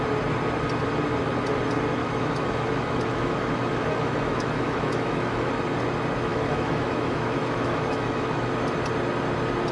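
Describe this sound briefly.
Metal lathe running steadily, its motor and gear train giving a constant whine, while a center drill in the tailstock chuck cuts into the center of the spinning billet's end face. There are a few faint ticks over the hum.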